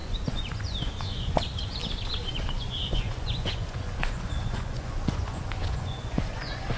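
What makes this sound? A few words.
footsteps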